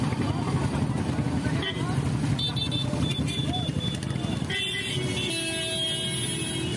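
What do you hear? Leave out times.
A procession of motorcycles and scooters running together.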